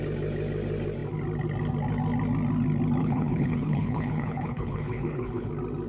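Dodge Charger Hellcat's supercharged 6.2-litre Hemi V8 idling steadily after a cold start, the exhaust heard up close.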